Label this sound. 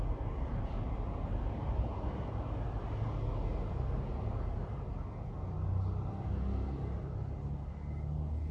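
background rumble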